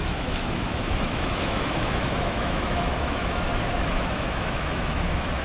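Small waves breaking and washing up over a sandy beach in a steady rush, with wind rumbling on the microphone.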